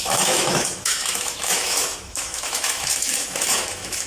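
Hands rummaging through small loose metal parts, with light clinks, clicks and rustling at irregular moments.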